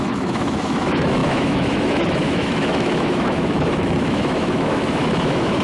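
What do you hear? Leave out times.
MH-60 Sea Hawk helicopter hovering low over the deck, its turbines and main rotor running in a steady, loud, dense whoosh with a fine beat from the blades.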